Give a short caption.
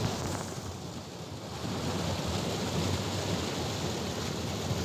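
Stream water rushing in a steady, loud cascade over granite boulders.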